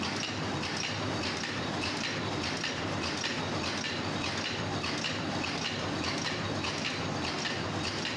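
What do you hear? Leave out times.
High-speed paper cup making machine running, a steady mechanical clatter of its rotating turret and forming stations, with clicks repeating at a fast, even rhythm.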